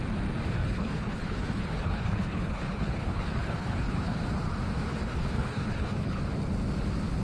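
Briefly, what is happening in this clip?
Loud, steady rush of freefall wind buffeting a helmet camera's microphone.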